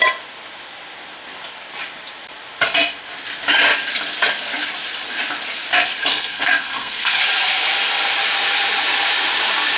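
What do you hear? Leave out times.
Metal spoon stirring thick cooked lentils in a slow-cooker pot, with scattered clinks and scrapes against the pot.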